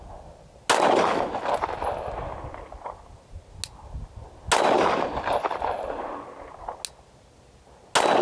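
Glock 19 Gen 3 9mm pistol firing three single aimed shots, several seconds apart, each followed by a long fading echo. Two faint sharp clicks fall between the later shots.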